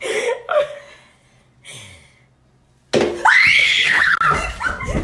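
A person shrieking in alarm, two long high-pitched cries a couple of seconds apart, with rough handling noise as the camera is jostled; before them a few brief voice sounds and then near quiet.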